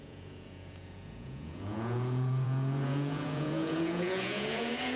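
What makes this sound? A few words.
race car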